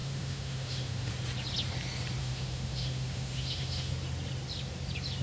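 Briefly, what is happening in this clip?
Small birds chirping in short high notes.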